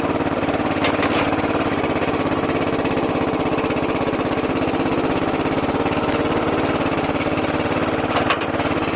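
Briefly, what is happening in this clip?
Bolens 12 hp lawn tractor engine running steadily, heard close up from the hood, with a few sharp clicks scattered through.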